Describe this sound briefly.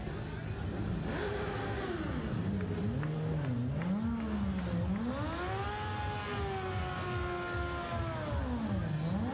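Sport motorcycle engine revved hard again and again during a rear-tyre burnout.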